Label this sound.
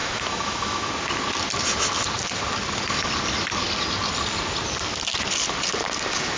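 kitten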